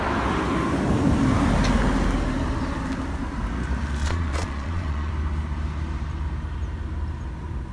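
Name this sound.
cat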